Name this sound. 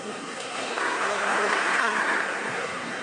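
volleyball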